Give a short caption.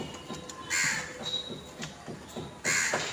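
A crow cawing.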